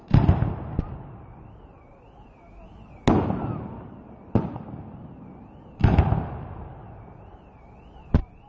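Fireworks display: aerial shells bursting with sharp bangs, about six in all, each trailing off in a long rolling echo.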